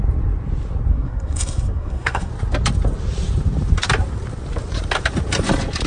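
A scattering of sharp clicks and light knocks of gear being handled, over a low wind rumble on the microphone.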